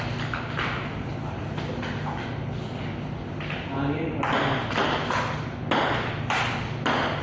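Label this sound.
table tennis ball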